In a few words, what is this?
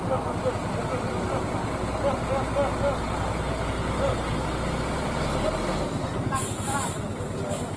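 truck engine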